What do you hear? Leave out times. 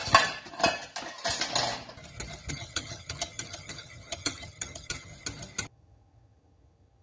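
Wire balloon whisk beating a thin béchamel sauce in a stainless steel saucepan.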